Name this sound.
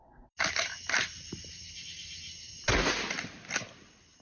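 rifle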